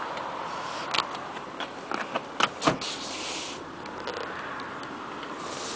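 Handling noise from a handheld camera being moved into a car's cabin: a run of knocks and clicks, two sharper ones about two and a half seconds in, and brief rustling over a steady background hiss.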